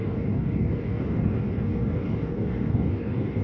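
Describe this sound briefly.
Steady low drone of jet engines and rushing air heard inside an airliner cabin on final approach, with a faint steady hum above it.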